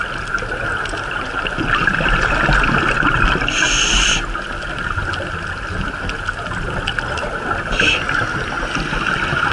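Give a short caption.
Underwater sound of a scuba diver breathing through a regulator: a steady watery hiss.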